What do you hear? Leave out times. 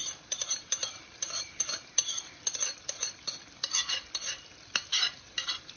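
Marinated meat going into a karahi of masala frying in ghee: a steady low sizzle.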